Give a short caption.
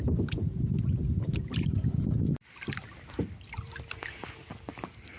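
Water slapping and splashing against a moving kayak's hull, with wind rumbling on the microphone.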